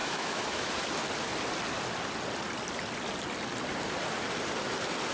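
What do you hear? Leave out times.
River rapids: shallow water rushing over and between rocks in small white-water drops, a steady, even rush of water.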